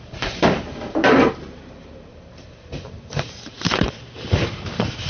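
A few scattered knocks, clicks and rustles from toy cars and the phone being handled. The sharpest click comes about three and a half seconds in.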